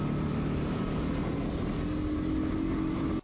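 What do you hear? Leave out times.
Bajaj Pulsar NS200 single-cylinder engine running under way, mixed with steady wind rush.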